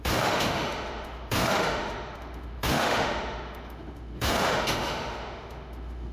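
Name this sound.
pistol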